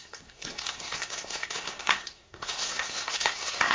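Small plastic bag crinkling and rustling in the hand as steel ball bearings are taken out of it, in two spells of dense crackling with a short break about two and a half seconds in.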